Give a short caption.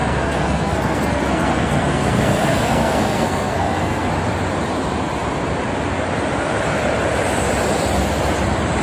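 Steady highway traffic noise from cars and heavy cargo trucks streaming past on a multi-lane toll road: engine and tyre noise blending into a continuous wash with gentle swells and no single event standing out.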